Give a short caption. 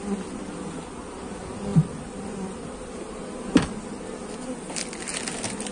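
Honeybees buzzing steadily around an open hive.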